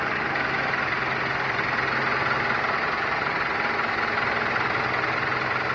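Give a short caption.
Several diesel tractor engines running steadily under heavy load, hauling a loaded trailer through deep mud.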